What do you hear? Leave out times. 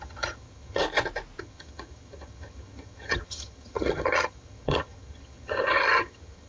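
Kitchen knife cutting open and scraping a live spoon worm on a wet wooden cutting board.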